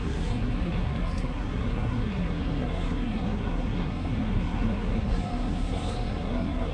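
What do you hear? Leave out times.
Heavy diesel farm machinery running steadily at constant speed: an even engine drone with steady tones above it, plus a few faint ticks.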